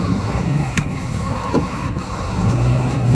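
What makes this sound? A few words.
car wind noise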